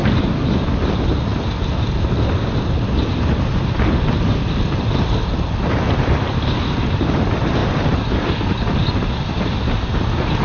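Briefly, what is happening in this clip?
Steady, loud road and traffic noise, heaviest in a low rumble.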